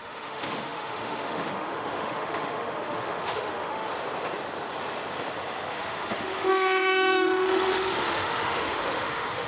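A two-car Sanriku Railway Class 36 diesel railcar set passes by, its engine and wheels on the rails growing louder as it nears, with a few clicks over rail joints. About six and a half seconds in it sounds its horn once, a single steady note about a second long, and then the running fades away.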